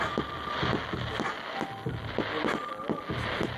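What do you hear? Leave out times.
Distant aerial fireworks going off over a lake.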